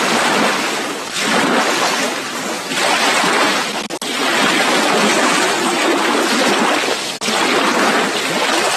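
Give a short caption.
Small waves washing onto a sandy beach.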